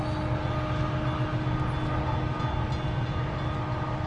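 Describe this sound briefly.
Coal hopper cars of a long BNSF freight train rolling past in a steady rumble of wheels on rail, with a steady tone running through it.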